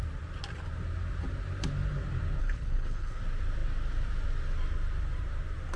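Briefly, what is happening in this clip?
A large black plastic housing being handled, shifted and turned over on a tabletop while it is taken apart: heavy low bumps and rubbing, with many small metallic clicks and clinks from loose screws and a screwdriver.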